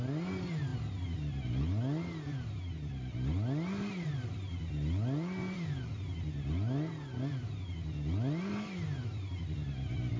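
Kawasaki Zephyr χ's 400 cc air-cooled inline-four idling through its stock muffler, blipped six times, each rev rising and falling over about a second, then settling back to a steady idle for the last few seconds.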